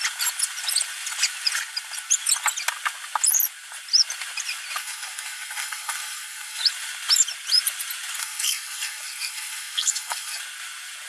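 Plastic bags crinkling and clothes rustling as they are handled and packed into a bed's storage box, in scattered short crinkles and clicks.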